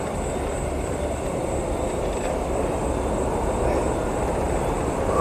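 Steady low rumble of distant highway traffic.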